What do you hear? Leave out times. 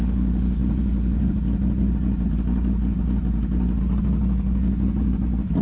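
ATV engine running as it is ridden over sand and mud.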